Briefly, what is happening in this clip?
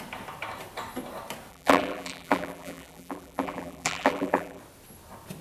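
Compression tester hose and gauge being fitted back into an ATV engine's spark plug hole for a wet compression test: irregular clicks, knocks and rattles of handled metal fittings and hose against plastic bodywork.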